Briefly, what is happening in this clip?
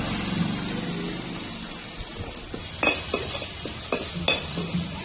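Onion-and-spice masala with ginger-garlic paste sizzling in a metal kadai, stirred with a perforated steel ladle that scrapes and clinks against the pan.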